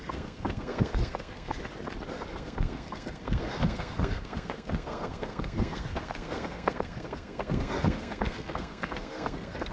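Footsteps of a group of runners jogging on a tarmac path, heard from among them as a steady patter of irregular footfalls.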